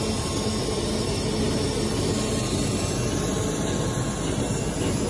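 Monofilament extrusion line running: steady machinery noise with faint constant hums mixed in.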